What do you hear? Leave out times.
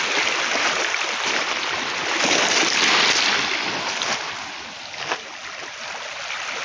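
Small waves lapping and washing over a pebble shore.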